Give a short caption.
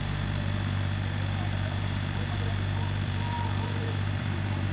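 Diesel engine of a Kubota mini excavator running steadily at idle, a low even hum.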